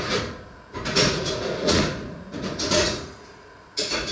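Kitchen utensils clattering and knocking as someone rummages through a kitchen drawer, in a run of irregular rattles and knocks.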